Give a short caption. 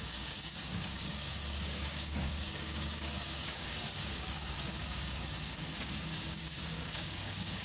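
Onion-tomato masala frying in oil in a kadhai, with a steady sizzle and a few small crackles.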